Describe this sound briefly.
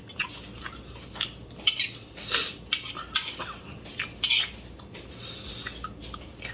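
Metal spoon and fork clinking and scraping against a ceramic plate and bowl while eating: irregular, scattered clicks.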